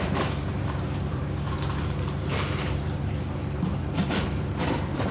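Plastic scoop scraping and digging through a layer of clay balls in a glass tank, with several short rattles and clatters; the loudest come about four seconds in. A steady low hum runs underneath.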